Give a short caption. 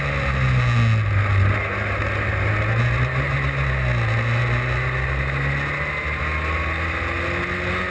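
Austin Seven race car's four-cylinder side-valve engine at racing speed, heard from on board: the engine note climbs and drops over and over as it accelerates, shifts gear and slows for corners.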